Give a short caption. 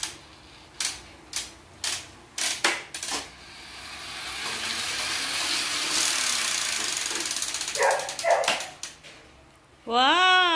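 A dog barking in short runs of two to four barks, with clicks and knocks of hard plastic toy parts being handled and fitted together.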